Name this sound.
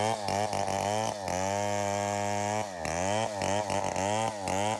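chainsaw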